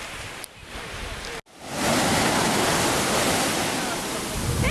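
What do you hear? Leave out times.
Surf breaking and washing up a sandy beach, swelling and fading, with some wind on the microphone.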